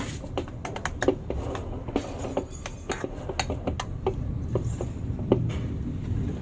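Irregular light clicks and taps of a spatula knocking against a metal cake ring as chocolate mousse is spread inside it.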